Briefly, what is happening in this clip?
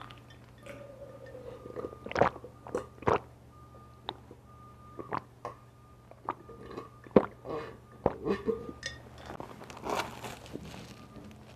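Close-miked eating sounds.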